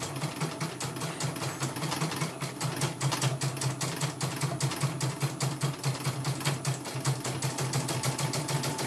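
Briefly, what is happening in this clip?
CNY computerized embroidery machine stitching a design, with rapid, even needle strokes over a steady motor hum.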